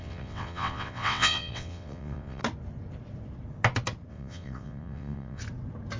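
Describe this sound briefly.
Tempura batter being mixed in a stainless steel bowl: chopsticks clicking and scraping against the metal, with scattered clinks and two short splashy bursts of liquid being poured, over a steady low hum.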